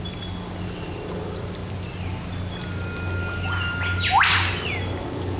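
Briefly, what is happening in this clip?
Eastern whipbird calling: a long held whistle.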